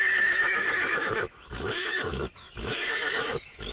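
Horse neighing: one long whinny over the first second and a half, then two shorter calls.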